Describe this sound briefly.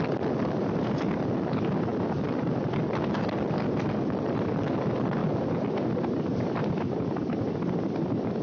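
Electric multiple unit local train running steadily at speed, heard from an open door or window, with wind buffeting the microphone. Its wheels click now and then over the track.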